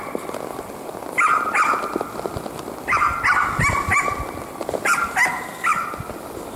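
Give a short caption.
Drever hound baying as it works a hare's track: short barks in irregular twos and threes.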